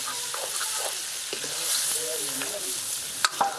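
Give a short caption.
Chicken curry sizzling in a metal kadai while a flat spatula stirs and scrapes through it.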